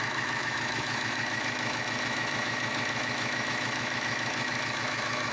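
Volkswagen Amarok 2.0 16v turbo-diesel engine idling evenly with a steady low pulse, just started after a new timing belt, tensioner and idler pulleys were fitted; it runs smoothly, the timing set right.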